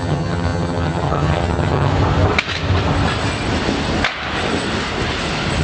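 Steady factory workshop noise with two sharp knocks, about two and three and a half seconds in.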